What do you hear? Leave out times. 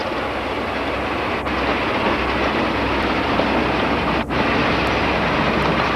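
BR Class 52 'Western' diesel-hydraulic locomotive D1013 running past close with its train of coaches. Its twin Maybach diesel engines run under the clatter of wheels over the track.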